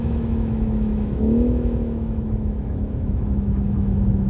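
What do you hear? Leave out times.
A BMW M3 Competition's twin-turbo inline-six being driven hard on track. Its pitch climbs and drops several times through acceleration, gear changes and braking.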